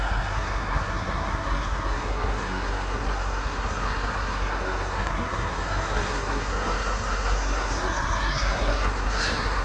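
Shallow river water rippling over rocks, a steady rushing, with a low rumble of wind on the microphone underneath. A few faint high bird chirps come near the end.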